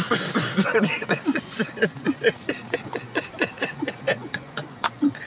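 A woman laughing: a long run of short, breathy ha-ha pulses, loudest at the start and tapering off. A single sharp click about five seconds in.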